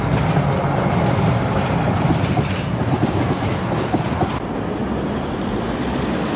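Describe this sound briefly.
E1 tram running on its rails: a steady rumble of wheels on track with scattered clicks and rattles.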